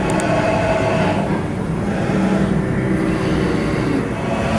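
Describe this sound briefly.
Mitutoyo coordinate measuring machine moving its bridge and Renishaw PH10T probe head under joystick control: the axis drives whir, changing in pitch as the axes start and stop, over a steady hiss of air.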